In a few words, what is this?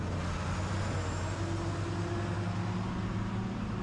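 crossing beeper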